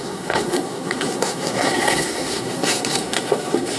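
Fingers working a metal staple out of a paper envelope: soft paper rustling with a few faint, scattered clicks.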